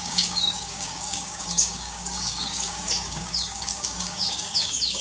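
Small aviary finches such as munias chirping: a dense run of short, high chirps, many overlapping, over a steady hiss.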